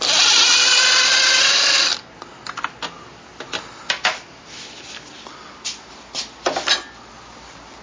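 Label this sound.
impact driver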